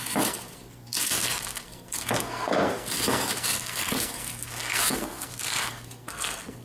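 Wooden spoon stirring corn flakes coated in hot peanut butter and sugar syrup in a glass mixing bowl. The flakes crunch and crinkle in repeated, uneven strokes, one or two a second.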